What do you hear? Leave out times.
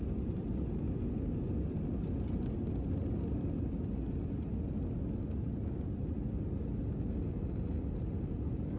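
Airbus A320 cabin noise heard from a seat over the wing during the takeoff run, liftoff and initial climb: the twin jet engines running at high power under a steady, loud, low rush of air.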